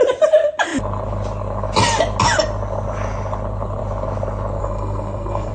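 A person coughing twice, about half a second apart, over a steady low hum.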